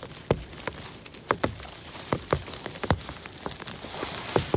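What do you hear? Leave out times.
A gloved hand picking mushrooms from moss and pine-needle litter.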